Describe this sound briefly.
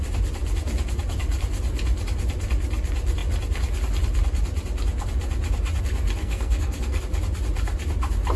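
Fingers vigorously scrubbing shampoo lather into wet hair and scalp, a continuous fast rubbing of hands through the foam, with a steady low rumble underneath.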